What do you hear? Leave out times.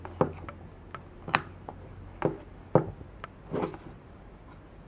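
Small black plastic case of a portable UV lamp being handled.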